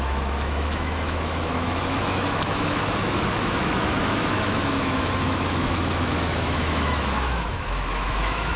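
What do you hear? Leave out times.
Diesel engine of a side-loader garbage truck running as it drives up and pulls in to a kerbside bin, with a few short sharp sounds.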